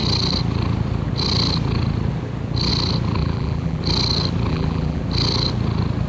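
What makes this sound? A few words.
cat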